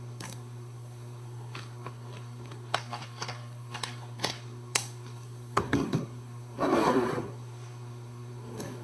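Plastic soda bottle being capped and handled: a quick run of small sharp clicks, then two louder rustling knocks, over a steady low hum.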